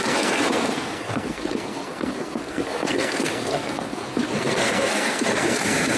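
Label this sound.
sea waves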